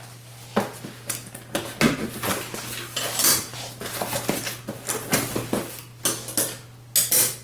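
A cardboard box being cut open with scissors and handled: tape and cardboard flaps scraping and rustling in short irregular bursts, with a loud sharp knock about six and a half seconds in.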